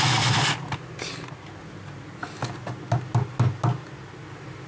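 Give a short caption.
Power drill with a spade bit boring into a wooden board.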